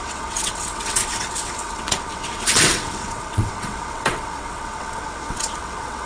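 Clear plastic bacon packaging being handled, with a few crinkles and clicks, the loudest about halfway through, and a dull knock just after. A faint steady hum lies underneath.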